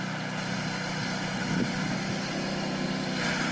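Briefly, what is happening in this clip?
Six-wheel ATV engine running steadily at a distance as the vehicle drives through water, a low even hum.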